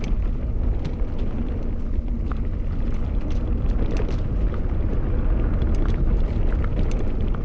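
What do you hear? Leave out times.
Mountain bike ridden fast over a dirt trail: wind buffeting the microphone over the rumble of the tyres, with the bike rattling and clicking over bumps and roots.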